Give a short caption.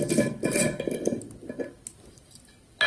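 Sugar poured from a canister into a glass mixing bowl of flour.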